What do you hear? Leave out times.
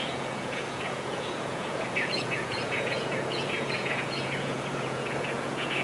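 Small birds chirping.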